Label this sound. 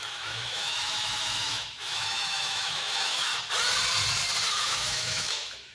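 cordless drill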